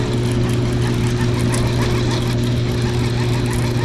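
Steady low mechanical hum, like an engine or machinery running evenly, with a few fainter steady higher tones over it.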